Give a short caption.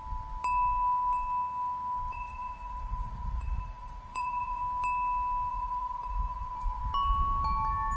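Wind chimes ringing.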